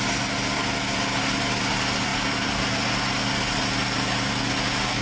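A motor running steadily, a constant engine drone with an even hum and hiss.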